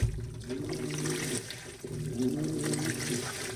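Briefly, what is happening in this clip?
2012 LG WaveForce top-load washer agitating a load of towels and socks in water on its Heavy Duty cycle.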